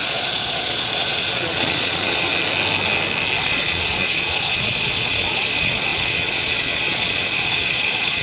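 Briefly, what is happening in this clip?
Fishing reel buzzing steadily, a ratchet-like whirr of line running off against the drag as a hooked fish runs.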